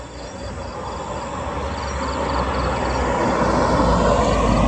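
A vehicle approaching on the road, its engine and tyre noise growing steadily louder.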